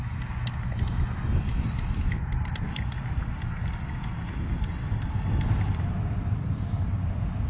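Wind buffeting the microphone with a steady low rumble, under the hiss of an aerosol spray-paint can being sprayed onto a car's metal body.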